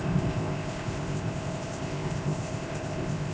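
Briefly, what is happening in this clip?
Tractor engine running steadily at constant speed while pulling a hay rake across the field.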